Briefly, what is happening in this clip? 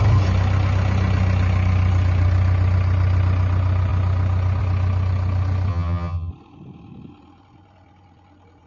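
JCB 3DX backhoe loader's diesel engine being started with the ignition key: a faint click.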